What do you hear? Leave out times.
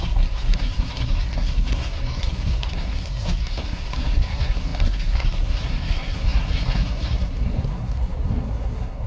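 Low rumble of wind buffeting the microphone.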